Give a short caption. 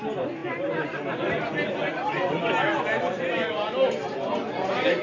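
Several spectators chatting, their voices overlapping throughout.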